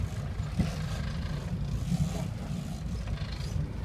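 Sport-fishing boat's engine running steadily, with a hiss of water splashing at the hull.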